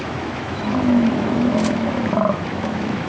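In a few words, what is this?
bison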